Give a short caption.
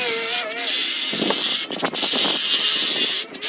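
Cordless pole hedge trimmer running and cutting along the top of a hedge: a steady electric buzz with blade chatter, its pitch wavering.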